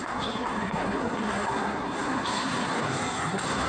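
Table tennis ball clicking off bats and the table: a handful of short, sharp pocks, most in the first two seconds.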